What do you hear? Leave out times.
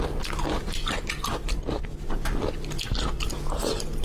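Close-miked chewing and biting of spicy instant noodles and century eggs: a steady run of wet mouth clicks and smacks.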